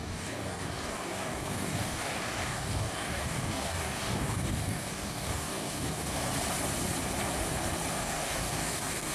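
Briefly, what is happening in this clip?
Mariner 9.9 hp two-cylinder two-stroke outboard motor running at speed on an inflatable dinghy, mixed with wind on the microphone and the rush of water.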